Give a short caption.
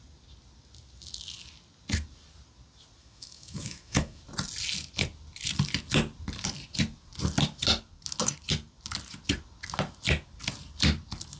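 Bubble Mojito slime, a mix of clear glue base, clay and snow powder, being squeezed and stretched by hand.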